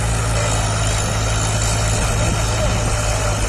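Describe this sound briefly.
Powertrac 434 RDX 35 hp tractor's diesel engine running steadily under load while pulling an 18-disc harrow, a constant low drone.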